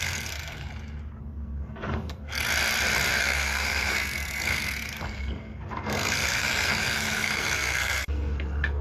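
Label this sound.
power tool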